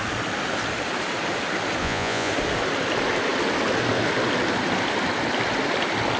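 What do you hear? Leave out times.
Small rocky creek rushing steadily over shallow riffles and a little cascade.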